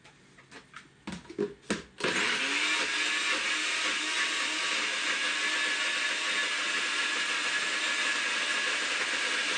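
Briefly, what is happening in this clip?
NutriBullet blender blending sprouted grain and water into a thick dough.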